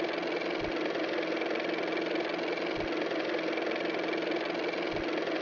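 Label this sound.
machine hum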